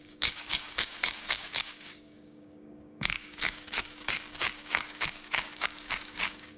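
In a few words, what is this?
spice grinder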